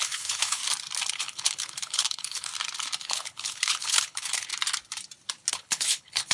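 Aluminium foil crinkling and crackling as dried liquid latex is peeled up off it, a dense run of small crackles with no pauses.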